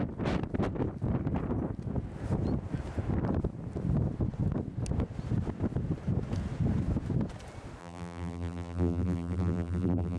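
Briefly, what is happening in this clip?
Wind buffeting the microphone in irregular gusts: a loud, rough rumble that swells and drops throughout.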